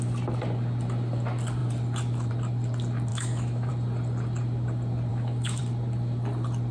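Biting and chewing a piece of tandoori chicken close to the microphone, with many small scattered mouth clicks, over a steady low hum.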